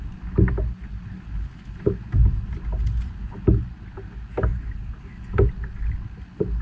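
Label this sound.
kayak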